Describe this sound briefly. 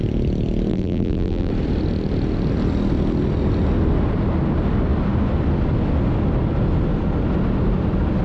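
Motorbike riding at road speed: the engine runs steadily under loud wind and road noise.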